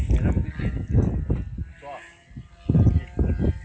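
Indistinct talking: a voice speaking in short phrases, with a brief pause about halfway through.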